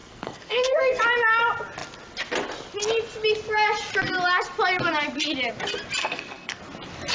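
Boys' voices calling out in high, raised tones for several seconds, broken by a few sharp knocks.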